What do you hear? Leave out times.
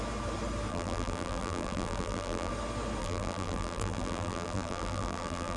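A steady low mechanical hum with a faint, even whine above it, unchanging throughout.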